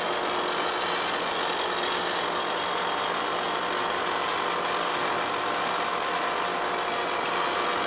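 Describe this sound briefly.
Lucas horizontal boring mill running steadily with its face mill spinning: a dense, even gear-driven whir with a few steady tones through it.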